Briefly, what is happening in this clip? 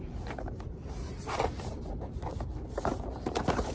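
Retail product packaging being opened by hand.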